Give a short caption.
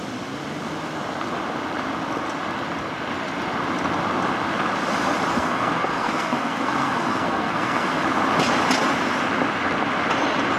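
Car driving on city streets.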